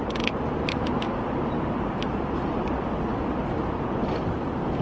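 Steady road and engine noise heard from inside a moving car, with a few short clicks in the first second or so.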